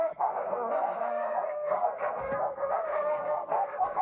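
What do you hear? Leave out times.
Sled huskies howling and yelping together, many voices overlapping in a continuous, wavering chorus.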